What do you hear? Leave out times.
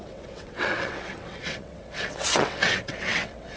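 Shovels digging into dry, hard desert ground: a few sharp strikes of the blade and rasping scrapes of soil being lifted and thrown.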